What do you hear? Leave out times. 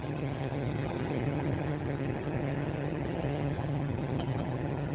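Motorcycle engine running while riding in slow traffic.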